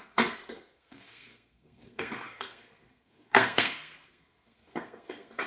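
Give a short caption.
Metal strap hooks clacking and knocking against the steel anchor plates of a plywood yoga wall as a yoga strap is hooked on and adjusted. The sharp clacks come in irregular clusters, some with a short metallic ring.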